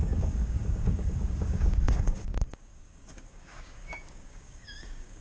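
Vehicle driving slowly on a dirt track, a low rumble with wind buffeting the microphone, ending in a few clicks; then it cuts to a quiet room with a faint chirp near the end.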